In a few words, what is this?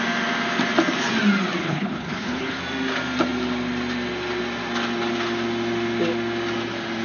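garbage truck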